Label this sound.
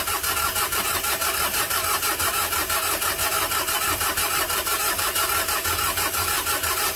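diesel generator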